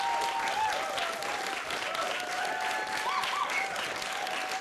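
Theatre audience applauding steadily, with a few voices calling out in long held shouts over the clapping.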